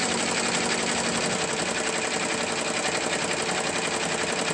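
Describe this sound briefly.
Ricoma RCM1232C two-head, 12-needle commercial embroidery machine stitching at speed: a fast, dense needle clatter over a steady motor hum.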